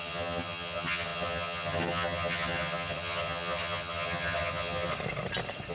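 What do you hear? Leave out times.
Camping lantern burning with a faint, steady hiss, broken by a few sharp clicks and pops.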